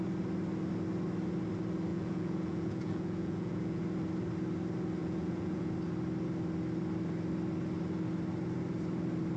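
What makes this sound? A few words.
aircraft engine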